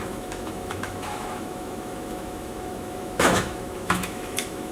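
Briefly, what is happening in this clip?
Clamshell takeout container being opened and paper-wrapped wraps handled: clicks and scrapes of the lid and rustling deli paper in scattered bursts.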